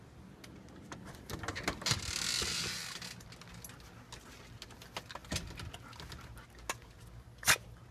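Dogs' nails clicking and tapping on wooden deck boards, with a short scraping rush about one and a half seconds in and a sharp knock near the end.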